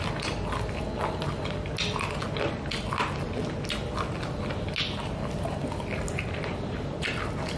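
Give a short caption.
Close-up eating of chicken feet in red chili sauce with rice, by hand.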